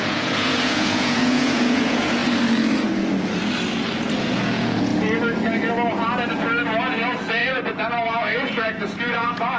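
Pack of dirt-track race cars running past at speed, loudest in the first few seconds and easing off after about halfway. A race announcer's voice over the loudspeakers then comes up over the more distant engines.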